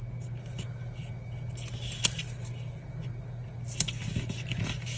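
Paper stickers being peeled from their backing and pressed onto planner pages: faint paper rustling with a few sharp ticks, the sharpest about two and four seconds in, over a steady low hum.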